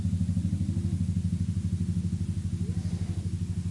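A low, steady mechanical hum, like a motor or engine running, with a fast, even pulse of about a dozen beats a second.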